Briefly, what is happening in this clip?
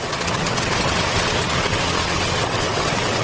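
Piston aircraft engines firing unevenly.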